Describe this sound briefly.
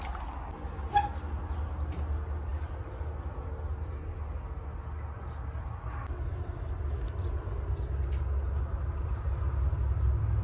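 Small birds chirping over and over.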